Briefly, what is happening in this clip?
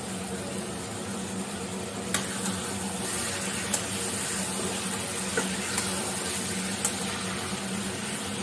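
Vada pieces sizzling in masala in an aluminium kadai while a slotted metal spatula stirs them, scraping and clicking against the pan.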